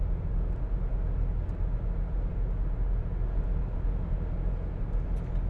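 Car cabin noise while driving at speed: a steady low rumble of engine and tyres on the road.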